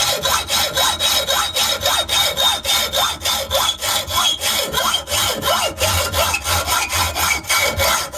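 Hacksaw cutting through a stainless steel bolt held in a bench vise, with even back-and-forth strokes, about four a second. A faint high ringing slowly falls in pitch under the strokes.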